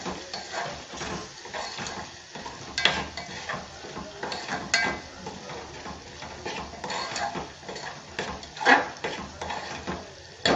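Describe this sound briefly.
Metal spoon stirring and scraping a thick tomato-onion masala in an aluminium pot.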